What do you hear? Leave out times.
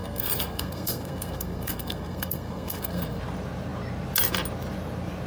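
A steel lock pick clicking and scraping against the pins inside a laminated steel padlock's four-pin brass cylinder, under light tension from a tension wrench. It gives sparse, irregular small metallic clicks.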